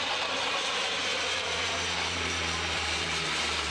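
The turboprop engines and propellers of a de Havilland Canada DHC-8 Dash 8 running as it lands, a steady loud drone with a whine above. A low propeller hum grows stronger about halfway through.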